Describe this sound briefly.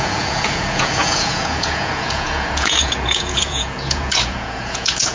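Small plastic slime containers being opened by hand: capsule shells and tub lids clicking and snapping, in irregular sharp clicks over a low steady hum.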